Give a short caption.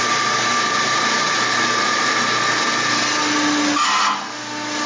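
Motor-driven hydraulic shop press running with a steady hum as its ram closes down on a foam-and-MDF stack, pressing a heated Kydex sheet into a sheath mould.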